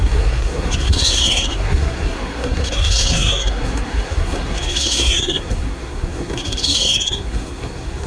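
Wind buffeting the microphone as a steady low rumble. A short, high, pulsed chirp repeats about every two seconds over it.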